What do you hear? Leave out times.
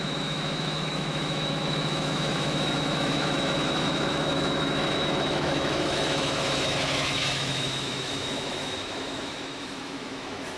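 V200 twin-engine diesel-hydraulic locomotive hauling a passenger train past, its engines' drone and a high whine rising steadily as it approaches.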